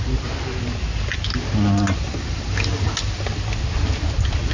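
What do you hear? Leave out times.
Scattered light clicks and taps of live crabs being handled in a plastic basket, over a low steady rumble.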